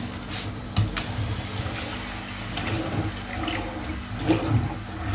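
A pot of milk boiling on the stove: irregular bubbling and popping over a steady hiss, with a low steady hum underneath.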